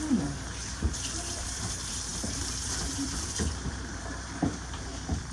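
Kitchen tap running into a sink for a couple of seconds, starting about half a second in, over the steady faint sizzle of shrimp frying in vegetable oil in a cast iron skillet. A few light clicks of a utensil against the pan.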